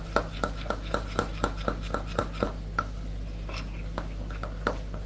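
Metal teaspoon stirring flour into cooking cream in a small glass bowl, clinking against the glass about four times a second, then slowing to a few irregular clinks about three seconds in.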